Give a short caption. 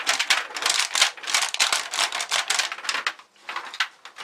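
Wooden rolling pin rolled back and forth over a thin aluminium oven-liner sheet on a wooden board, the foil crackling and clicking with each stroke, with short pauses between strokes. The rolling flattens the ragged burrs around drilled air-inlet holes and curves the sheet.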